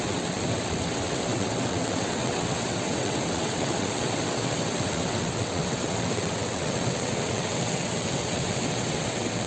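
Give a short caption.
A river in flood: fast, turbulent, muddy floodwater rushing in a loud, steady, unbroken roar.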